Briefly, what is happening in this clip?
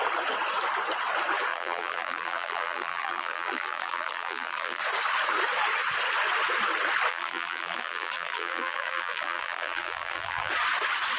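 Shallow stream rushing over stones, a steady, even rush of water.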